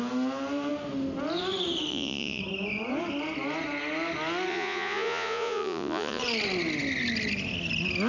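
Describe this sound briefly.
Stunt motorcycle's engine revving up and down repeatedly during a riding routine.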